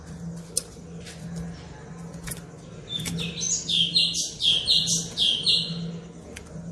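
White-rumped shama calling and singing: a few sharp, isolated chips, then from about three seconds in a quick run of repeated high notes lasting nearly three seconds. This is a lure recording meant to provoke a captive shama into answering.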